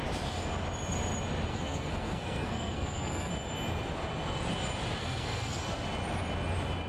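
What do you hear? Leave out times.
Steady rumble of busy city street traffic, with a few faint high squeals mixed in.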